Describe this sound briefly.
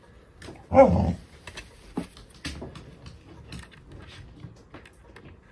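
Hard plastic clicks and packing rustles as a cordless mini chainsaw is handled and lifted from its box and foam insert.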